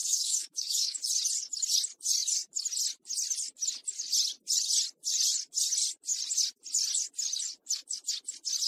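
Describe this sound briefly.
House sparrows chirping.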